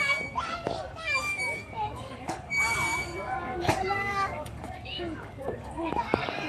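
Children playing and calling out in a playground, high young voices overlapping, with a couple of sharp knocks around the middle.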